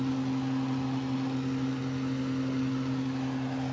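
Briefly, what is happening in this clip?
Steady motor hum: a constant low drone with a higher overtone over a light hiss, unchanging throughout.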